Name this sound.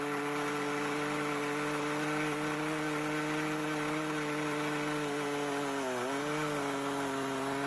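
chainsaw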